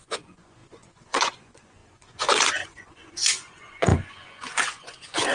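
Packaging being opened by hand: a handful of short, separate rustles, scrapes and clicks, with quiet gaps between them.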